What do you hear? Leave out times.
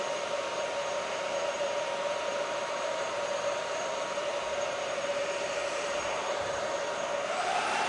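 Xiaomi JIMMY JV63 cordless stick vacuum's brushless motor running, a steady whine over rushing air.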